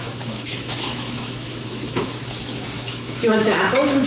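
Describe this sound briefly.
Scattered light clinks and scrapes of dishes and cutlery, irregular and short.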